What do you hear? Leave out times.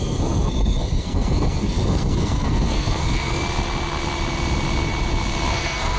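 SAB Goblin 500 electric RC helicopter spooling up.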